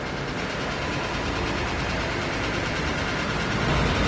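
An engine running steadily in the background, growing a little louder near the end.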